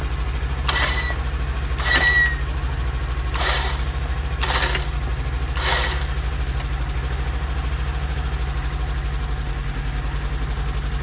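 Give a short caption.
Vehicle engine idling steadily.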